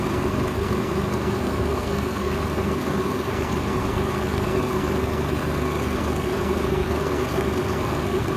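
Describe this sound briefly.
A few light knocks and clatters.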